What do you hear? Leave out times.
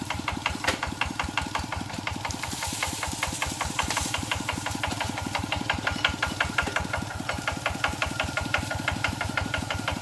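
Kubota RT120 walking tractor's single-cylinder diesel engine running steadily, with a rapid, even beat of firing pulses as the tractor is driven along on its steel cage wheels.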